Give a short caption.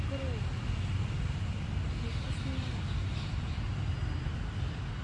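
Steady low rumble of road traffic, with faint snatches of distant voices now and then.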